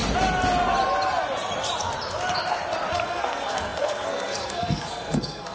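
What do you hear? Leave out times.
Live basketball game in an indoor arena: a ball being dribbled on the hardwood court, with crowd noise and voices.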